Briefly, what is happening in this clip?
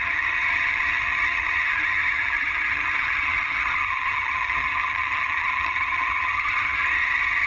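Triumph Tiger Explorer's three-cylinder engine running under way off-road, with heavy wind buffeting on the camera microphone.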